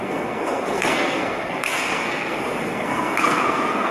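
Roller hockey in play: sharp cracks of sticks striking the hard ball, about half a second in, twice around the second second, and once near the end, over a steady hubbub in the hall.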